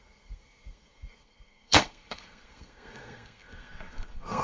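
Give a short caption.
Compound bow shot.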